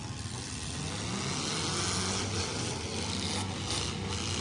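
Several four-cylinder demolition derby cars running together, engines revving up and down. A few sharp knocks come near the end.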